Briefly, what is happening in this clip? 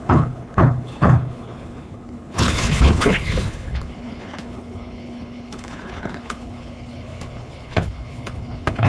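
Scattered clicks and knocks.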